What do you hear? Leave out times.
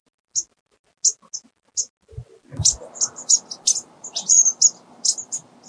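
Bushtits giving short, high, thin contact calls.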